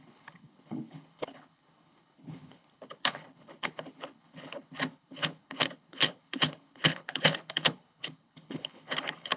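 Irregular plastic clicks and taps as a part is fitted to the top rail of an airsoft M16 by hand, its mounting knob being turned. The clicks are sparse at first, then come in a quick run of two or three a second for several seconds.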